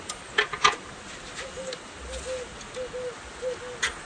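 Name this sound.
hammer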